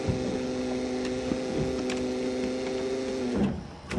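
A steady electric whine with even overtones comes from the stalled 1982 Toyota Cressida and cuts off abruptly about three and a half seconds in. A knock follows near the end.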